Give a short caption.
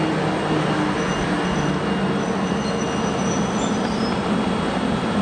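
EF64 electric locomotive standing at the platform with its electrical equipment and cooling blowers running: a steady mechanical whir with a constant low hum.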